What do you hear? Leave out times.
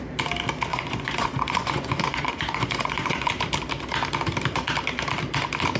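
Typing on a Corsair K65 compact mechanical keyboard with Cherry MX Speed Silver linear switches. A few single keystrokes come first.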